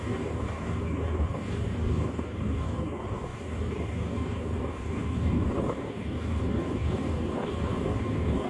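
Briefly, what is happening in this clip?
Motorboat engine running steadily at speed, a constant low hum.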